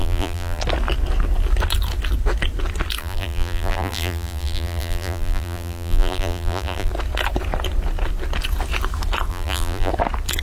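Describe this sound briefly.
Biting into and chewing crisp, flaky baked pastry.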